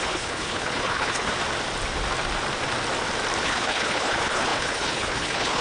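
Steady light rain falling on water and wet grass, a soft, even hiss.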